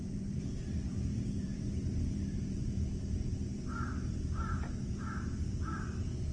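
A crow cawing four times in a row, a little under a second apart, starting about three and a half seconds in, over a steady low outdoor background rumble.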